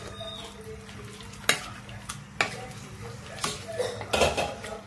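A wooden spatula stirs prawns and pineapple chunks in a cooking pot, knocking and scraping against the side about five times, over a steady low hum.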